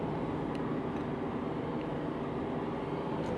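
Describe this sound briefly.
Steady road and engine noise of a car driving on an asphalt road, a continuous drone with a low hum.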